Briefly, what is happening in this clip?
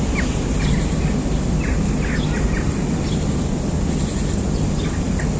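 Small birds chirping in short, scattered calls over a steady low background hum.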